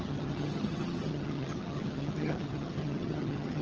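Steady low rumble of wind buffeting the microphone, with a short spoken word near the start and another about halfway through.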